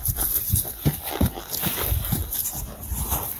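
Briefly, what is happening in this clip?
Hoofbeats of a young horse cantering over dry pasture turf.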